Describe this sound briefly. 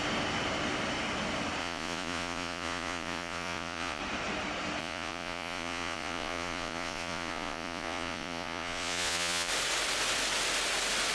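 A train running past on the rails.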